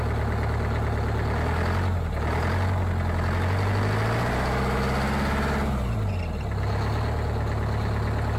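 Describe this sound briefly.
Detroit Diesel two-stroke bus engine idling steadily in the open rear engine bay.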